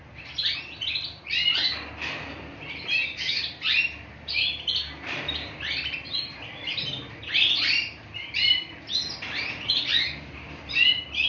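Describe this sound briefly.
Many caged domestic canaries chirping and calling, short bright chirps and trills overlapping one another.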